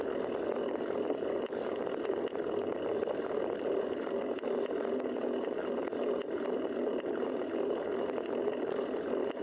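Steady wind and rolling road noise on a bicycle-mounted camera while riding, an even rush with no single event standing out.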